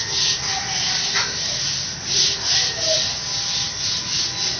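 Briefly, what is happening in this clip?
A duster wiped back and forth across a chalk blackboard, erasing it.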